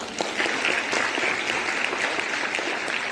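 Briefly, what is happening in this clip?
Audience applauding, many hands clapping together.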